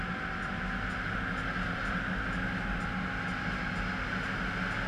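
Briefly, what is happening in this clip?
Can-Am Outlander ATV engine running steadily under way, a constant drone whose pitch dips slightly a couple of times.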